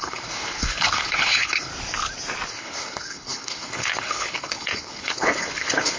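River cobbles knocking and clacking as they are lifted and turned over by hand in shallow water, a scattering of short, sharp knocks, the loudest about three and a half and four and a half seconds in.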